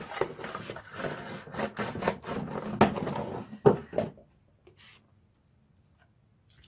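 Cardboard box being pulled apart by hand: rubbing and crackling of the cardboard flaps, with a couple of sharp snaps, for about five seconds, then only a few brief faint rustles.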